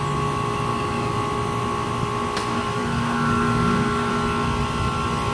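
A steady hum made of several held tones, with a single faint click about two and a half seconds in.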